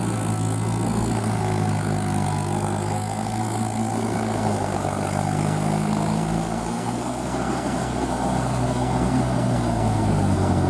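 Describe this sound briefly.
Mahindra 475 DI tractor's four-cylinder diesel engine running steadily as it pulls a disc plough.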